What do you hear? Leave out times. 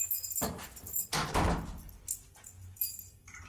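A dorm-room door being handled: a string of separate thumps and clicks from the latch and the door moving.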